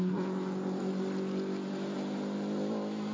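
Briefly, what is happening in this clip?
Hill-climb racing car's engine passing at high revs.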